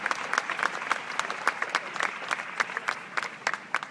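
Studio audience and rows of contestants applauding, dense clapping that fades towards the end and stops.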